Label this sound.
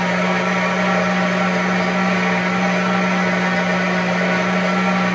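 blender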